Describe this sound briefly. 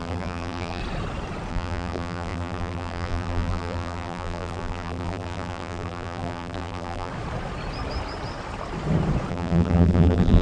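Steady rain.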